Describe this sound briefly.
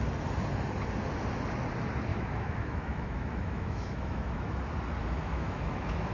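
Steady road traffic on a wide multi-lane city avenue, with cars and engines passing.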